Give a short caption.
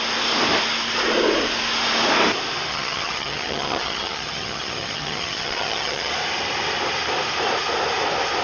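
Stanley pressure washer spraying a jet of water onto a car's paint and glass, a steady loud hiss while the car is rinsed down.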